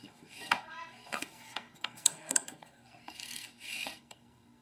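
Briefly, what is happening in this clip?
Parts of an RC V-22 Osprey model being fitted together by hand: the rack gear being worked into its conversion fairing, giving irregular sharp clicks and knocks with short scraping rubs in between.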